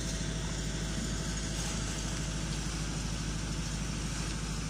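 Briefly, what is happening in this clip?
A large mobile crane's diesel engine running steadily at idle, an even low hum with a faint steady higher tone above it.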